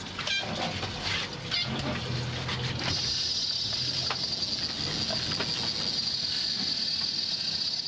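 Fishing reel drag giving line to a hooked tarpon: a few short high-pitched bursts in the first two seconds, then from about three seconds in a steady high whine as the fish runs.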